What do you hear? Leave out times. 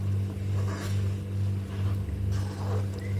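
Spatula stirring thick, bubbling gravy in a nonstick pan, with soft scraping and a few light knocks against the pan, over a steady low hum.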